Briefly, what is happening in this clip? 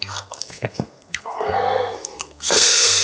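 A person blowing hard on a spoonful of hot rice to cool it.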